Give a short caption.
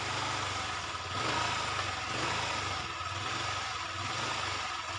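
Carbureted Honda Vario 110 scooter's single-cylinder four-stroke engine kick-started: a few sharp clacks of the kick lever.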